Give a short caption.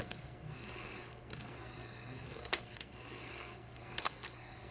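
Tight plastic shrink wrap being picked at and peeled off a plastic capsule ball by hand: scattered sharp clicks and crinkling.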